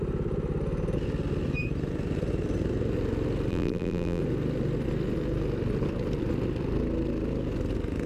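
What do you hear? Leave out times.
Mini bike engine running steadily while the bike is ridden, heard close up from on board.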